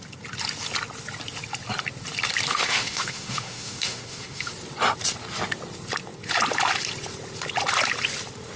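Hands sloshing and splashing in shallow muddy water, in irregular bursts about every second, as someone gropes through the mud for fish by hand.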